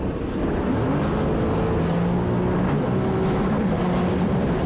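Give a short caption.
Sea-Doo jet ski engine running under way.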